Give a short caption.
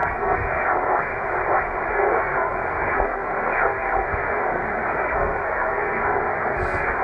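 Steady static hiss from a Yaesu FT-450D HF transceiver's speaker: band noise squeezed into the radio's narrow voice passband with no clear signal, a sign of poor band conditions.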